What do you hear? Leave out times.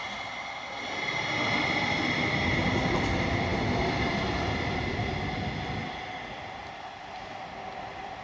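Link light rail train pulling out of an underground station and running away into the tunnel: rumble of wheels on rail with a high, steady whine.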